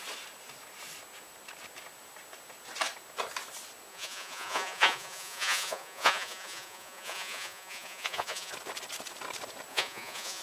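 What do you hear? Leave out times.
A sheet of paper being folded and creased by hand.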